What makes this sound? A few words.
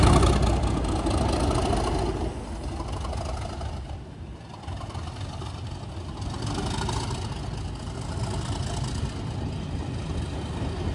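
diesel locomotive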